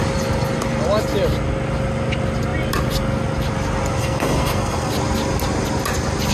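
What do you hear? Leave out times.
Pickleball doubles rally: paddles striking a plastic pickleball in sharp, irregular pops, with players' short calls and voices between shots.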